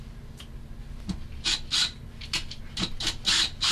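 Cordless drill run in short bursts into a wall shelf's mounting, a rasping, scraping sound repeating about twice a second from about one and a half seconds in, with a few faint clicks before it.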